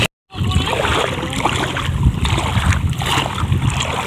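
Shallow river water splashing and sloshing around wading legs and a net being dragged through it, with wind rumbling on the microphone. The sound drops out completely for a moment shortly after the start.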